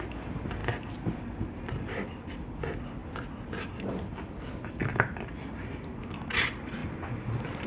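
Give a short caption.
A dog chewing and biting a braided fabric rope toy: irregular soft clicks and crunches of its teeth on the knotted fabric, a few sharper ones among them.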